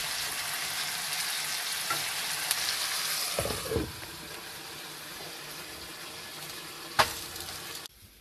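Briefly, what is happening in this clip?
T-bone steak sizzling in a hot frying pan.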